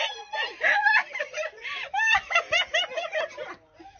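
A woman laughing loudly amid excited voices, with a run of quick, repeated laugh pulses in the second half.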